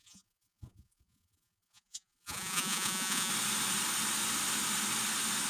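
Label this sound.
drill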